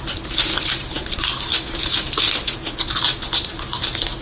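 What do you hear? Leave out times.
Fresh lettuce leaves torn apart by hand: a run of short, faint crackling rips.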